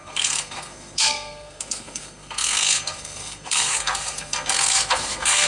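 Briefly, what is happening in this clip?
Metal clinking, clicking and rattling of hand tools and the stainless exhaust pipe as the exhaust is worked loose at the footrest plate of a Yamaha FZS1000. The clinks come in dense clusters.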